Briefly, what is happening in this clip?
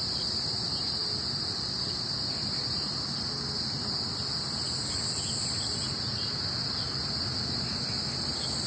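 Steady, high-pitched chorus of singing insects, running without a break.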